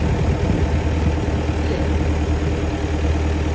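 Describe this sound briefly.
Tractor engine idling steadily with a deep, even hum.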